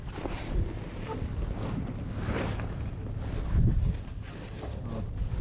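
Wind buffeting the microphone, a rough low rumble with noisy rushes.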